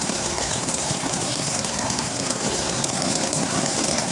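Simulated heavy rain: water sprayed onto 14 oz ripstop canvas in a steady, dense patter of drops on the fabric.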